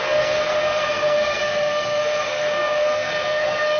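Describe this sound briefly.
McLaren MP4-23 Formula One car's Mercedes 2.4-litre V8 held at high revs while the rear wheels spin in a smoking burnout.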